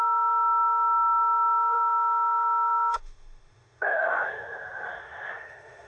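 Telephone keypad button held down, sending a steady two-note touch-tone (DTMF) into the line; it cuts off suddenly about three seconds in. About a second later comes a burst of noisy, crackly sound lasting about a second and a half.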